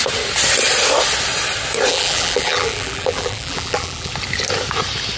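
Steel spatula scraping and stirring in a steel karahi, working milk into semolina fried in ghee, with several sharp clinks of the spatula against the pan. The milk sizzles as it is poured a little at a time onto the hot semolina.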